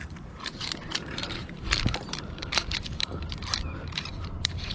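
Climbing gear, rope and bark being handled up a tree: irregular sharp clicks and crackles, coming thicker from about two seconds in.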